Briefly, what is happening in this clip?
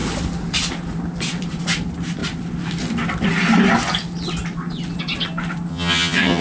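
Backyard chickens clucking in a coop.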